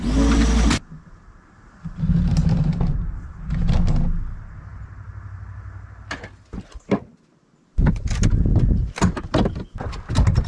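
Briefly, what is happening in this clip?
Carpentry work: scraping and repeated sharp knocks, starting and stopping abruptly.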